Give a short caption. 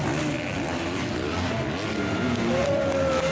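Motocross bike engines revving hard, their pitch repeatedly rising and falling as the throttle is worked over the jumps.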